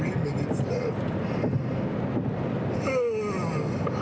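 Steady road and engine noise inside a moving car, with a man's voice briefly near the start and again near the end.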